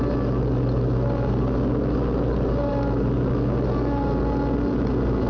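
Riding lawnmower engine running steadily while mowing grass.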